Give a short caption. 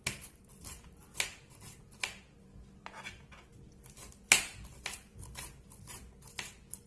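Kitchen knife cutting spiny gourd into small pieces on a cutting board: irregular crisp cuts and taps of the blade on the board.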